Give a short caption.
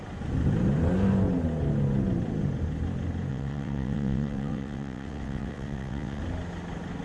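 Cars driving past along a street, their engines rising and falling in pitch as they go by.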